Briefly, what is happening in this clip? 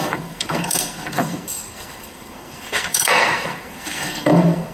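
Hand ratchet clicking in several short bursts as a suspension nut above a coil spring is turned, with a wrench holding the bolt.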